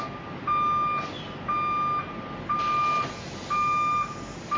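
Tractor-trailer's backup alarm beeping about once a second as the truck reverses, over low vehicle noise. A faint high hiss joins about halfway.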